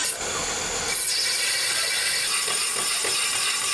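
Metal lathe turning a cast-iron brake disc, with a steady, high scraping hiss of metal being worked on the spinning disc. The sound dips briefly about a third of a second in.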